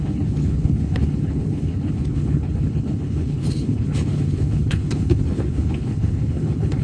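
Steady low drone of a boat engine running, with a few faint clicks over it.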